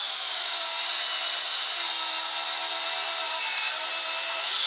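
Festool plunge-cut track saw running on its guide rail and cutting through a white oak panel: a steady motor whine mixed with the blade's cutting noise, starting to fade near the end.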